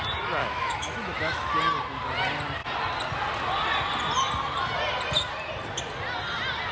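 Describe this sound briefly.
Busy indoor volleyball hall: many overlapping voices of players and spectators calling and chattering, with sharp slaps of a volleyball being hit and bouncing off the court several times.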